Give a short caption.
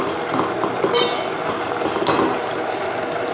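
Steel ladle stirring a simmering curry in a stainless steel pot, scraping through it with several sharp clinks of metal against the pot, over a steady hiss.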